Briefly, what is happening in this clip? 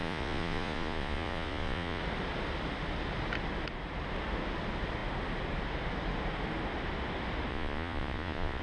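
Steady roar of rushing water from the mountain stream and waterfalls in the gorge below.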